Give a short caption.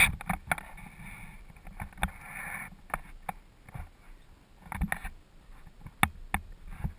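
Aluminum jon boat on the water: a rushing noise that swells and fades, with many irregular knocks and clicks against the metal hull as the angler moves about and handles a fish and gear.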